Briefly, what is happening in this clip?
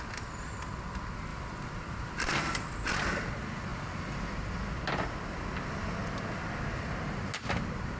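Several sharp knocks and clinks of tools and parts being handled during a steering rack rebuild.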